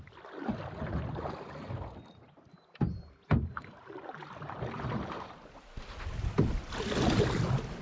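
Canoe paddling: paddles swishing and splashing through river water in uneven strokes, with a few sharp knocks scattered through.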